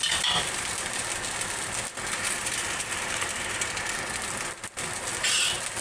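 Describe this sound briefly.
Fried rice with Chinese sausage sizzling steadily in a wok.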